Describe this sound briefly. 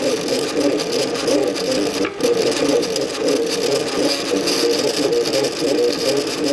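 MakerBot Cupcake CNC 3D printer running, its stepper motors whirring in quickly shifting tones as the extruder lays down ABS plastic.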